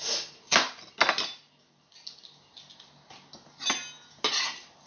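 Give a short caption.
Kitchen knife chopping an onion on a wooden cutting board: about ten irregular knocks of the blade on the board. Some of the knocks ring briefly.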